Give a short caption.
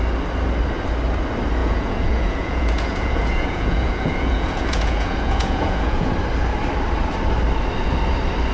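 Electric commuter train running on the rails, heard from inside the driver's cab.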